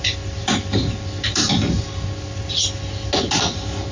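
Chess pieces being set on and lifted off a wall demonstration chessboard: several light knocks and clicks, the sharpest about halfway through and near the end, with faint rustling between them.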